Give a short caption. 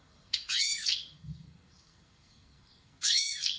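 Caged European goldfinch calling.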